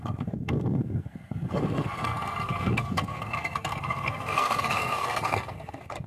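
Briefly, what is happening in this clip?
Plastic toy backhoe loader pushed by hand over rough asphalt: its hard plastic wheels roll and scrape with rattling clicks.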